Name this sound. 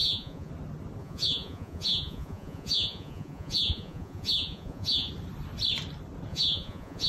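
bird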